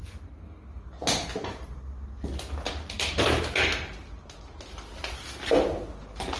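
Irregular footsteps crunching and scraping over rubble and broken debris on the floor, with a few sharper knocks; the loudest crunch comes about three-quarters of the way through.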